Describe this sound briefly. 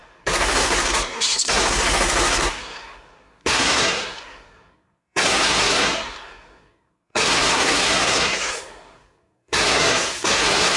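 Automatic machine-gun fire from action-film soundtracks.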